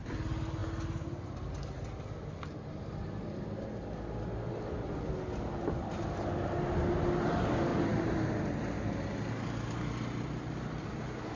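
Road traffic: a motor vehicle's engine runs, grows louder to a peak about seven and a half seconds in, then fades as it passes by.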